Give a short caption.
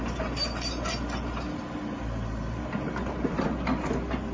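Komatsu PC78US-6 compact excavator's diesel engine running with a steady low drone, its note shifting as the boom and arm are worked.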